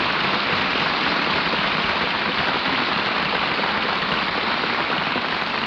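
Studio audience applauding steadily, a dense even clatter of many hands, heard on an old radio broadcast recording.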